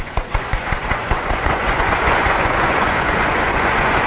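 Audience applauding. It starts as scattered separate claps and within about a second and a half builds into dense, steady applause.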